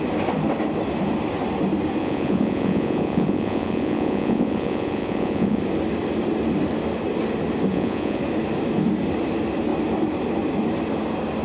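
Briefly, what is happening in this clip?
Running noise of a local Uetsu Main Line train heard from inside the passenger car.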